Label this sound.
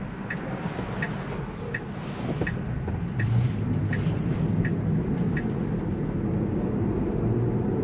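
turn signal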